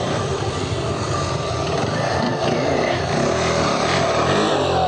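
KTM Adventure motorcycle's single-cylinder engine revving as the bike rides past on the dirt course. Its pitch rises and falls, strongest from about halfway through.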